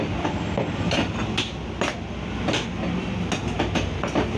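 A large butcher's knife cutting beef and knocking on a wooden log chopping block: irregular sharp knocks, roughly two a second.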